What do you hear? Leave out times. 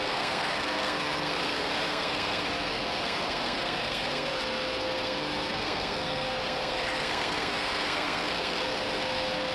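Wood-processing machinery running: a drum wood chipper, conveyor and hammer mill making a loud, steady industrial din with a steady hum through it.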